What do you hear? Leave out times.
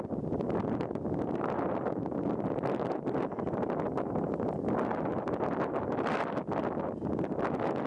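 Wind buffeting the microphone.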